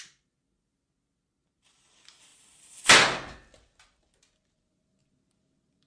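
A sharp click, then a hiss that builds for about a second into one loud bang, which dies away within about a second.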